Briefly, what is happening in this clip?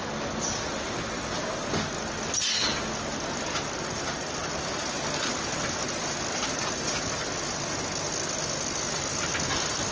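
Packaging machinery running: a thermoforming tray-packing machine and a label sleever with conveyor belts, a steady mechanical hum broken by sharp, irregular clicks and knocks.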